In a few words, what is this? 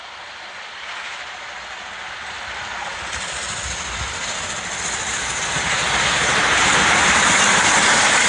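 steam locomotive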